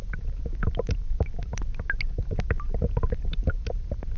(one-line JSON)
{"title": "Vyžuonos, Lithuania, on ice and under", "date": "2019-03-03 16:10:00", "description": "little, half frozen dtreamlet covered with tiny ice. the first half of the recording is made with two omni mics and the second half is made with two contact mics on ice and hydrophone in the streamlet", "latitude": "55.57", "longitude": "25.50", "altitude": "94", "timezone": "Europe/Vilnius"}